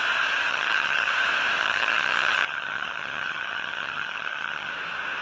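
Steady rushing noise of a waterfall pouring into a rocky pool. About halfway through it cuts to a softer, duller rush of water from a different waterfall.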